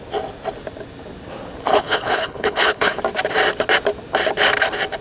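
Handling noise: clothing and hands rubbing and scraping against the camera's microphone. It is faint for about the first two seconds, then comes as irregular scratchy rubs.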